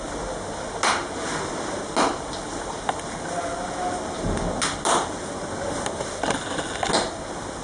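Soft, sharp rustles and scratches of woven cotton hammock fabric as two kittens wrestle and claw at it, about six short swishes spread through the quiet.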